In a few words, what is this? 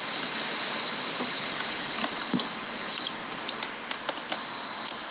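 clicks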